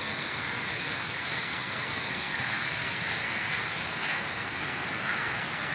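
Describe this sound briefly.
Crows cawing over a steady background rush.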